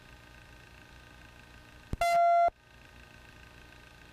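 Steady hum and hiss of an open police radio channel. About two seconds in there is a click, then a loud half-second beep on one steady pitch.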